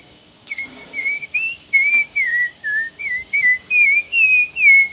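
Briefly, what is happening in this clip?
Pale-breasted thrush (sabiá-barranqueira) singing: three phrases of quick, repeated whistled notes that jump up and down in pitch.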